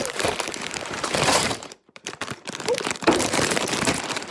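Cardboard box being handled right at the microphone: loud crackling and rustling with many sharp clicks, stopping briefly about two seconds in and then going on.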